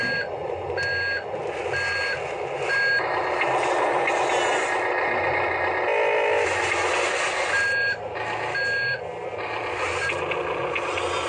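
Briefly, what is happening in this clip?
Huina radio-controlled toy wheel loader's electric drive whirring as it moves.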